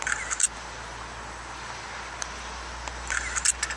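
Two short clusters of sharp clicks, one about half a second in and another near the end, over a low steady rumble of distant road traffic.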